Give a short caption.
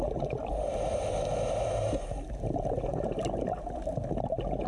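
Scuba regulator breathing heard underwater.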